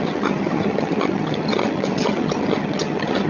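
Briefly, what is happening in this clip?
A person chewing a mouthful of sandwich close to the microphone, with irregular crisp crunches and clicks throughout.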